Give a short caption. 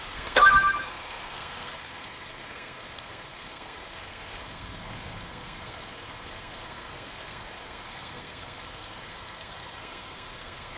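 Light rain falling steadily, an even hiss.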